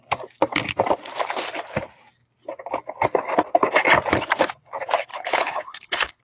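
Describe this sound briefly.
A 2019-20 Upper Deck Allure hockey card box being opened and its foil packs handled and torn open: irregular crinkling, tearing and scraping of cardboard and wrappers.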